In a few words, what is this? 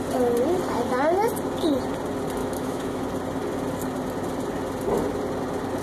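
toddler voice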